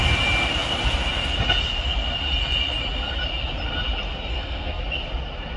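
Empty flat wagons of a freight train rolling away over the rails, the wheels squealing with steady high tones over a rumble that fades as the train draws off.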